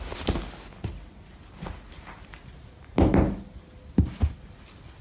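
A few scattered soft knocks and thumps on a quiet background, the loudest a quick pair about two and a half seconds in and a weaker pair about a second after.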